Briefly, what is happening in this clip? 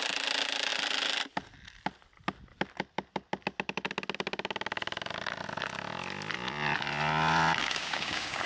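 A cordless drill drives a Forstreich TR30 mechanical felling wedge into the back cut of a big spruce, its motor labouring steadily with a pitch that slowly drops as the load builds.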